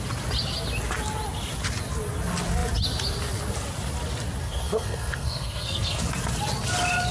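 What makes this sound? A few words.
crow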